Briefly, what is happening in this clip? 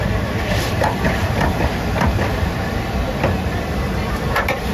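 Busy food-stall background noise, steady throughout, with scattered sharp clinks and knocks.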